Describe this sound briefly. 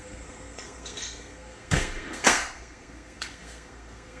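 Hinged back door pushed shut.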